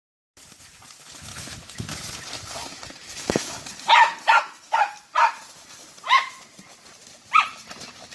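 Two wild boar sows fighting: scuffling and rustling in dry straw and leaves, then about half a dozen short, sharp squeals in quick succession in the second half.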